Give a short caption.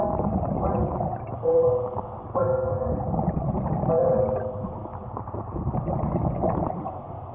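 Scuba diver's regulator breathing underwater.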